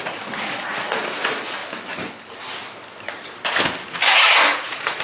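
Handling noise from a box wrapped in plastic film on a table: soft rustles and knocks, with one loud rustle of about half a second some four seconds in.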